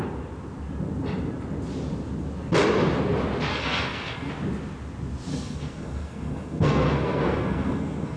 Sound effects > Other
Firework distant
Recorded in an interior garden during Halloween. Zoom h4n
field-recording, firework